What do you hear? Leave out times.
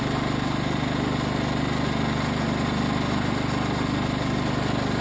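Husqvarna lawn tractor's engine running at a steady speed while the tractor is driven along, heard close from the seat.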